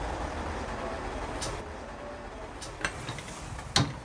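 Steady rumble and running noise of a train in motion, with a few sharp clicks.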